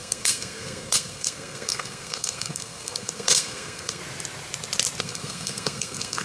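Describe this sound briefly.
Wood campfire crackling and popping under meat grilling on the grate.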